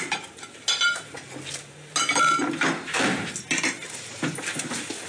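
Dishes and cutlery clinking and clattering as food is served from a metal pan onto plates and plates are set down on a table: irregular sharp clinks and knocks, some of them ringing briefly.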